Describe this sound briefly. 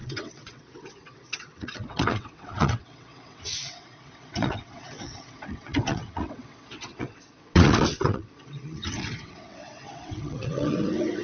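Garbage truck working at the curb: its diesel engine running under a series of loud bangs and clanks, with short hisses of air brakes.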